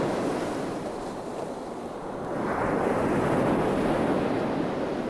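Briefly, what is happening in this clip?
Sea waves breaking on a sandy beach and washing up the sand.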